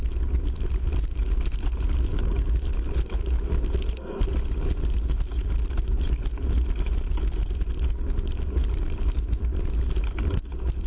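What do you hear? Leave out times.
Mountain bike rolling over a loose gravel track, picked up by an action camera: a steady low rumble of tyres on gravel and wind on the microphone, with small knocks and rattles from the bumps.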